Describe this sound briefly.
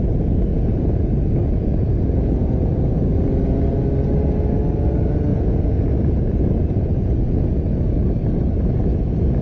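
ATV engine accelerating on the trail.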